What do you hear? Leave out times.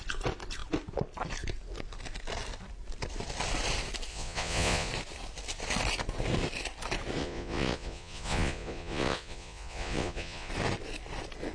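Frozen shaved ice coated in matcha and milk powder being bitten and chewed up close.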